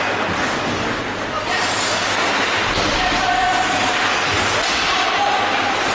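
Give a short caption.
Ice hockey play on an indoor rink: skates scraping the ice, with many sharp knocks and thuds of sticks, puck and boards scattered throughout.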